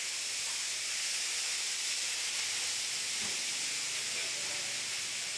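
A loud, steady hiss that does not let up, strongest in the high range, with a faint soft knock about three and a half seconds in.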